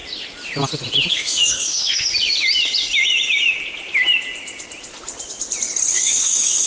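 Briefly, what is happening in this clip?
Many birds chirping and singing in woodland.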